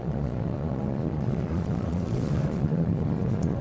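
Steady wind buffeting the microphone over the low rumble of a boat on open water.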